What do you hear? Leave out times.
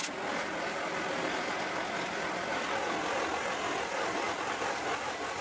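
Oxy-fuel cutting torch hissing as it cuts through steel plate, after a few light clicks.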